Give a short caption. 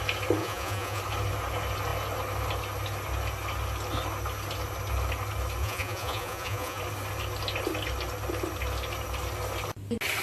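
Marinated raw pigeon frying in medium-hot oil.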